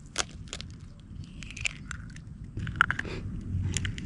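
Eggshells cracking and crunching as gloved hands pull eggs apart over a wooden bowl: a few sharp clicks early, then crackly breaks of shell twice.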